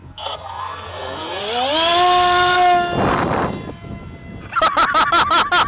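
Skyfun RC plane's 2800 Microdan electric motor and Graupner 5.5x4.3 speed prop spooling up to full throttle: a whine that rises in pitch for about a second and a half, then holds steady. About three seconds in there is a short rush of air. From about five seconds in the whine warbles, under rapid pulsing wind buffeting on the onboard microphone, about six pulses a second, as the plane climbs.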